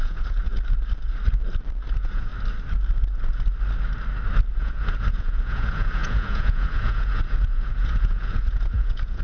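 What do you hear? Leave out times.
Downhill mountain bike descending a rough dirt trail: steady wind rumble on the microphone, with the bike rattling and knocking over roots and rocks.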